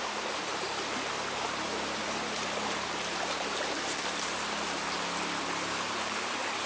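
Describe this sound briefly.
Small mountain stream.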